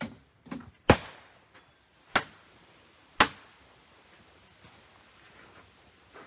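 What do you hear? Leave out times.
Biting flies (horse flies and deer flies) buzzing around.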